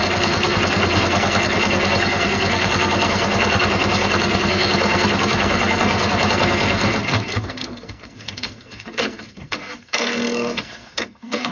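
Embroidery machine stitching at a fast, steady rhythm, then stopping abruptly about six and a half seconds in. Scattered clicks and a brief low pitched sound follow.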